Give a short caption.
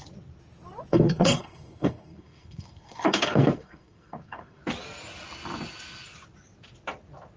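Cleaver knocking on a wooden chopping board while cutting limes.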